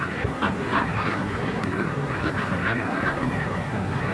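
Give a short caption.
A flock of mallard ducks quacking, many short scattered calls, over a steady low hum.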